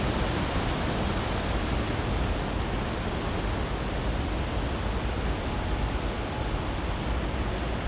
Tempelhofer Feld, Berlin, Deutschland - autumn morning wind
bright autumn morning, breeze in poplars
(SD702, AT BP4025)
Berlin, Germany